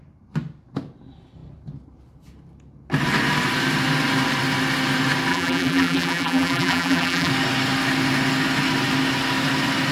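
Countertop blender puréeing soaked dates with a little water into a paste: a few light knocks, then the motor starts suddenly about two and a half seconds in and runs steadily at full speed, its hum dropping in pitch right at the end as it is switched off.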